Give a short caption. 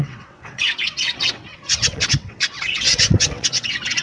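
Caged budgerigars chirping and chattering in short, repeated high calls.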